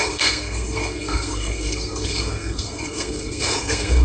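Telescopic landing-net pole being handled, its sections sliding with faint rubbing and two sharp clicks, one about half a second in and one near the end.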